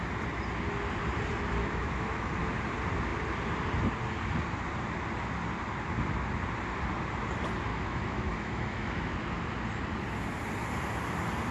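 EXO double-deck commuter train at the station platform, giving a steady low rumble and hum of running equipment with one brief knock about three and a half seconds in.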